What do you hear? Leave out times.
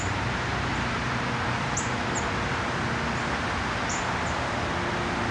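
Small songbirds giving short, high chip notes, scattered and irregular, over a steady background hiss and low hum.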